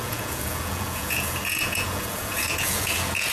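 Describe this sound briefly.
Handheld hot wire cutter being run along a wooden template through a foam block: scattered clicks, taps and light scraping.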